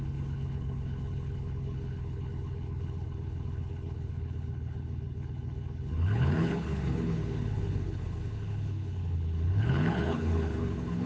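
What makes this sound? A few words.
truck exhaust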